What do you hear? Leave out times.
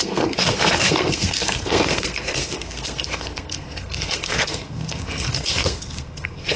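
Packaging being torn open and crinkled while unwrapping a turntable.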